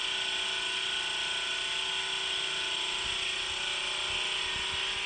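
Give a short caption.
SL-310 oil-free dental air compressor running steadily with a mechanical hum and hiss.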